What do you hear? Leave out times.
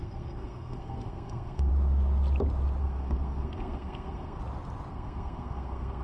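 Fishing kayak on the water: a low rumble with a few light clicks and a knock.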